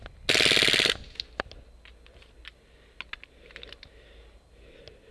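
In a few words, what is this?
airsoft gun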